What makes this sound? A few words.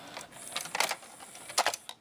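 CD changer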